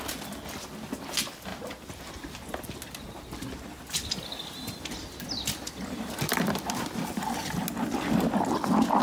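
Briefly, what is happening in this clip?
A horse feeding at a hanging bucket close by, with scattered sharp knocks and clicks.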